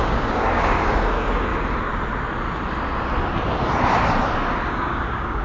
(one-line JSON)
{"title": "Rijeka, Croatia - Binaural Traffic", "date": "2017-01-19 21:34:00", "description": "windshield EM172 + PCM-D50", "latitude": "45.33", "longitude": "14.42", "altitude": "5", "timezone": "GMT+1"}